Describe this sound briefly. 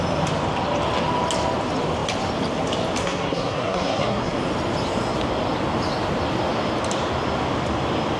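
Downtown street traffic: a steady hum of cars passing.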